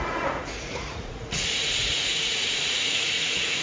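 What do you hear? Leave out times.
Steady loud hiss of air from a CNC router's vacuum and pneumatic system, with a few short knocks.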